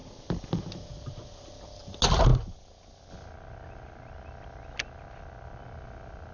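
A few light knocks, then one brief loud thump with a rustle about two seconds in, followed by a faint steady whine with a single sharp click.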